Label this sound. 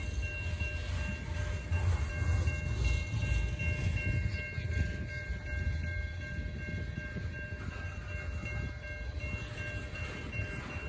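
freight train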